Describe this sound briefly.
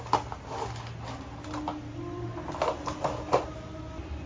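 Handling sounds as a pleated paper lampshade is fitted onto a lamp's wire frame: irregular clicks, taps and paper rustling.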